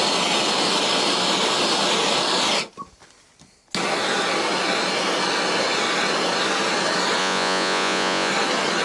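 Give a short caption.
Gas blowtorch burning with a steady, even hissing rush as its flame is swept over plastic.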